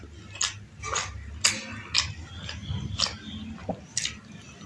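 Close-miked mouth sounds of a person biting and chewing deep-fried puri dipped in egg masala gravy: a run of sharp, irregular clicks, close to two a second.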